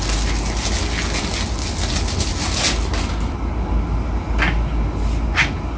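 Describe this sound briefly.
Hand-handling noise of small microscope parts.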